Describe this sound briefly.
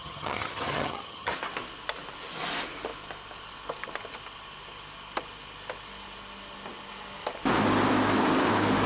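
Scattered light clicks and rustles in a small room.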